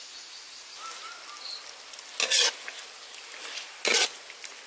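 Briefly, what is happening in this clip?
A metal ladle stirring and scraping in a wok of octopus in sauce.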